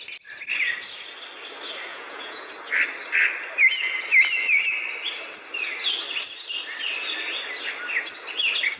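Several small birds chirping and calling in quick, short notes, over a faint steady outdoor hiss.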